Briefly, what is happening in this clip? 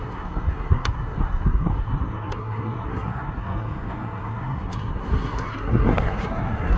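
Sharp clicks and scrapes as meter test probes and a sheet-metal electrical disconnect box are handled, over a steady low hum.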